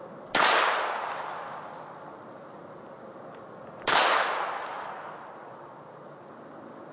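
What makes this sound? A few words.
pistol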